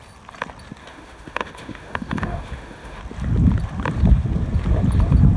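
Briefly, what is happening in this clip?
Footsteps of people and dogs on a packed-dirt path, a scatter of light scuffs and clicks.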